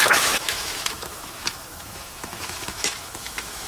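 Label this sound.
rustling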